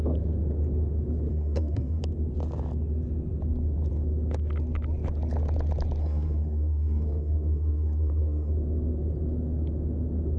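Steady low rumble and hum of a small fishing boat's motor running. Scattered short clicks and knocks come from handling a baitcasting rod and reel.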